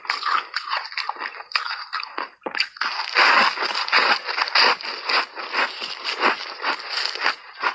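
Ice chunks coated in matcha powder being bitten and crunched between the teeth: irregular crunching and chewing, with a loud bite about two and a half seconds in followed by rapid, dense crunching.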